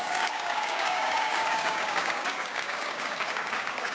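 Audience applauding, with a single long high call held over the clapping for about the first two seconds.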